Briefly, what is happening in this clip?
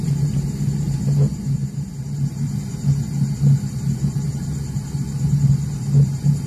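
A metal spoon taps an egg's shell a few times.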